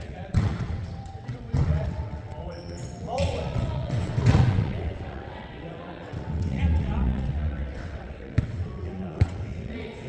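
Players' voices chatting and calling out in a large gym, with several separate sharp thumps of a ball bouncing on the hardwood floor, the loudest near the end.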